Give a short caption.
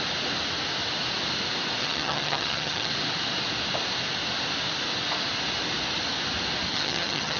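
Heavy typhoon rain falling, a steady hiss, with a few faint ticks.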